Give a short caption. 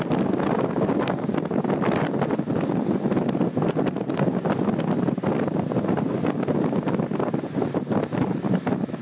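Steady wind rush buffeting the microphone aboard a moving wakeboard tow boat, mixed with the boat's engine and the churn of its wake.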